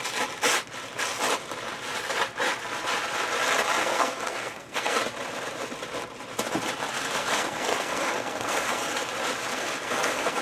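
Tissue paper being unwrapped by hand, rustling and crinkling continuously with irregular sharper crackles.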